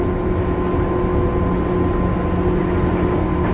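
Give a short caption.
Inside a Tobu 10030-series commuter train as it slows: the field-chopper-controlled traction motors whine in several tones that fall steadily in pitch, over the rumble of the wheels on the rails.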